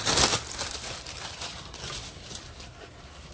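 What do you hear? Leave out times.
Hand work at a cobbler's bench while leather soles are being dyed.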